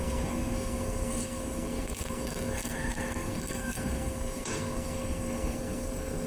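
Light, scattered taps and clicks from a metal fork pressing minced meat filling onto a wonton wrapper, the sharpest near the end, over a faint steady hum.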